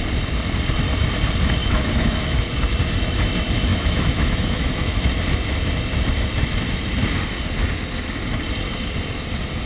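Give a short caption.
Dirt bike engine running at a steady cruise while riding, heard close up from the rider's chest-mounted camera.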